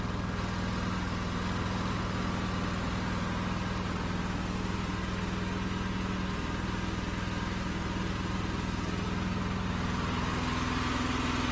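Mini excavator's small air-cooled, carbureted gasoline engine running steadily while the hydraulic boom and bucket are worked. Its steady hum steps up a little in pitch about nine and a half seconds in.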